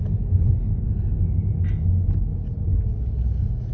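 Steady low rumble of a car driving slowly, heard from inside the cabin, with a few faint clicks.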